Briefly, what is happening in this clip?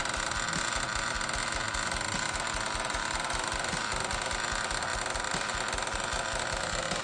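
Hobao Hyper Truggy SS's .30 nitro engine idling steadily with a fast, even beat during a stationary break-in run on a brand-new engine.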